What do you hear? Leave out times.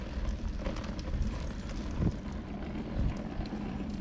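Outdoor park ambience on a walk.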